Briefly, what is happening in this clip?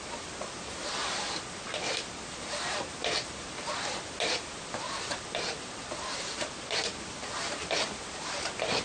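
Plastic automotive squeegee dragged in short strokes over epoxy-soaked fiberglass cloth, scraping excess resin off the laminate.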